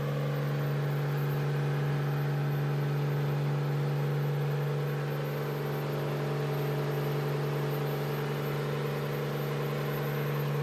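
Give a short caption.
Dodge Ram pickup's 5.9-litre Cummins inline-six turbo diesel held at steady revs through a long burnout, its rear tire spinning and smoking on the pavement.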